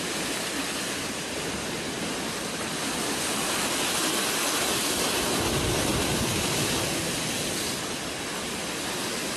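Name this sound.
ocean waves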